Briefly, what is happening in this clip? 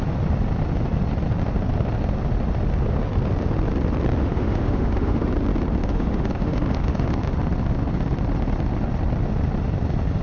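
Space Shuttle solid rocket booster exhaust during powered ascent, heard from a camera mounted on the booster: a steady, loud, deep rumble.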